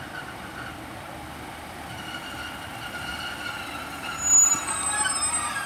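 Class 150 Sprinter diesel multiple unit drawing into the platform, its brakes squealing as it slows to a stop. A sharp, loud, high squeal comes about four seconds in, followed by squealing tones that fall in pitch.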